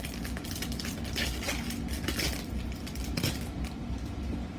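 Scattered crinkles and light clicks of trading cards and foil booster-pack wrappers being handled, over a steady low machine hum.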